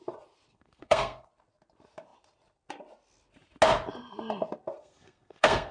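Soft bhatura dough slammed down into a stainless steel bowl: three heavy thuds about two seconds apart, each with a brief ring after it. This is the dough being beaten ("पटकना") to make it soft and smooth.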